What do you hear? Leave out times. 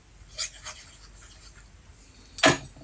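A few short, soft rustles and taps of paper being handled and a cutout pressed onto cardstock.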